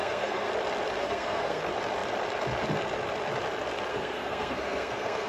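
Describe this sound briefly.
Countertop blender motor running steadily at high speed, its blades churning a thick, creamy mixture in the plastic jar.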